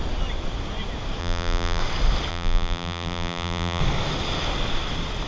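Shallow Gulf surf washing and splashing close to the camera, with wind rumbling on the microphone.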